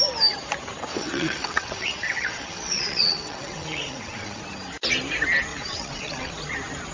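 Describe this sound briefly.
Background birds calling and chirping, including two short high whistles that fall in pitch, with faint voices underneath.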